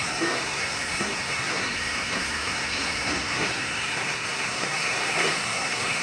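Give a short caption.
CNC milling machine cutting a cast aluminium gearbox housing under flood coolant. The spindle and cutter give a steady high whine with a hiss.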